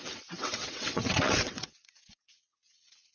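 Leafy branches rustling and crackling as they are handled and shaken, loudest about a second in and stopping abruptly about one and a half seconds in.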